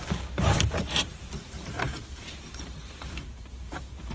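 Hands moving a car-stereo wiring harness and its plastic connectors behind the dash: scattered rustles and light knocks, the loudest cluster about half a second to a second in.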